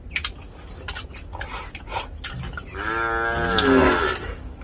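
An animal's single long, low call about three seconds in, lasting over a second and dropping in pitch as it ends, with faint clicks and taps before it.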